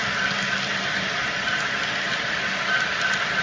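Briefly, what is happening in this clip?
HO-scale model train running along the track: a steady rolling and motor noise with a faint high whine that pulses on and off, and light clicks from the wheels.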